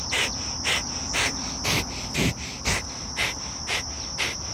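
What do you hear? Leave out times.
Kapalbhati fire breath.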